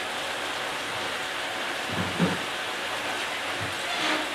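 Fish curry gravy boiling hard in an uncovered kadai: a steady bubbling hiss. Two soft low thuds come about two and four seconds in.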